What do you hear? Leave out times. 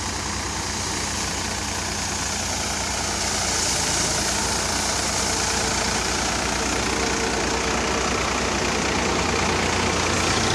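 Sonalika Tiger tractor engine running steadily, driving a thresher, with the threshing machinery adding a steady hum.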